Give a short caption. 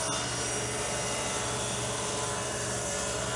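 Rockwell 10-inch Unisaw table saw running steadily while it rips a wooden strip plank, its blade tilt being changed mid-cut for a progressive bevel. The saw cuts without straining as the bevel changes.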